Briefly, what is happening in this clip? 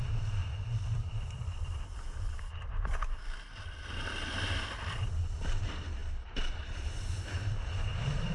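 Wind buffeting a camera microphone carried by a skier going downhill: a loud, low rumble that swells and eases irregularly.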